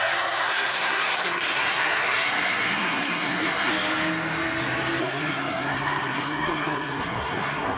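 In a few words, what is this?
race car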